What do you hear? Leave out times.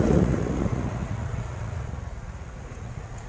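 Engine and road noise from a moving vehicle on wet asphalt.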